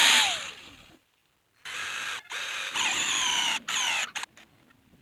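A handheld power grinder working a metal part stops about half a second in and winds down. After a short pause, an electric hand drill bores into a small aluminium plate held in a vise, in about four short bursts, its motor whine rising as it spins up.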